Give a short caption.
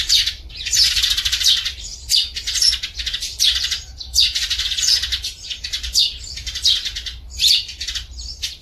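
Small songbirds chirping.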